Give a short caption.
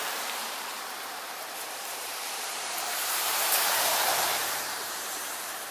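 Car tyres hissing on a wet road as traffic passes.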